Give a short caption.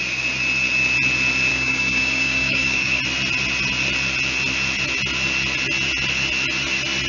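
Small electric mini chopper running, grinding dried red chillies into flakes, with a steady high motor whine.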